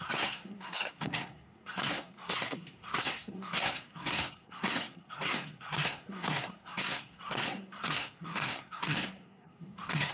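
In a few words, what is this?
airsoft gun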